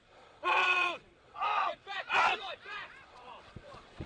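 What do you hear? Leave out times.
Rugby players shouting on the field.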